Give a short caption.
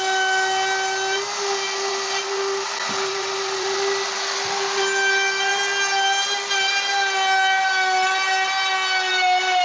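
Electric wood router running at high speed as its bit trims the edges of plywood cabinet panels: a steady high whine whose pitch sags and recovers again and again as the cutter bites into the wood.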